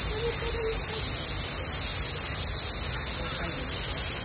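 Steady, high-pitched chorus of summer cicadas, with faint voices of people in the background.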